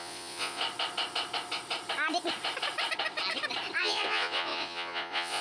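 Compressed-air paint spray gun hissing as it sprays a van's body; the hiss stops about two and a half seconds in and comes back just before the end. A rapid ticking and a few short pitched calls sound over it.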